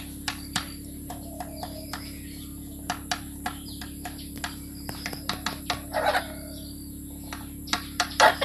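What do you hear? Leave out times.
Chickens pecking rice from a bowl and the ground.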